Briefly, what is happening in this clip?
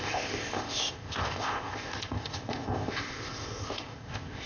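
Glossy magazine paper being folded and creased by hand: soft rustling and scattered small crackles and taps as fingers press and slide along the folds of a paper bag.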